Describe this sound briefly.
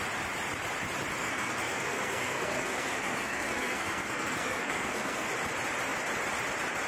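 A long string of firecrackers going off in one dense, continuous crackle.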